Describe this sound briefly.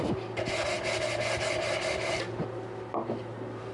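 Bamboo box edges being hand-sanded with a piece of 400-grit sandpaper to take off the roughness left by the saw cut.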